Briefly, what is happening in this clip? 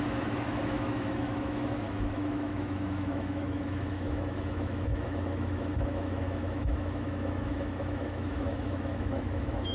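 Window air conditioner running with a steady hum and fan noise.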